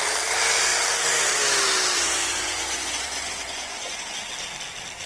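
Angle grinder with a sanding pad and an old sandpaper disc running against a painted wooden door panel, then switched off. Its whine falls in pitch and the noise fades over the last few seconds as the disc winds down.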